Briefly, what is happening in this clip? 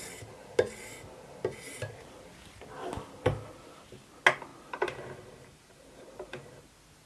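Metal clinks and knocks from a guided knife sharpener and the knife being handled in it.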